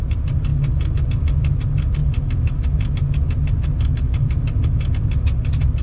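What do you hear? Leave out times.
Steady low rumble of a moving freight train's electric locomotive, heard from inside the driver's cab, with a faint steady hum above it.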